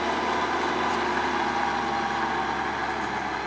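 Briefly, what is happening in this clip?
Kubota L5018 tractor's diesel engine running steadily under load while pulling a rotary tiller.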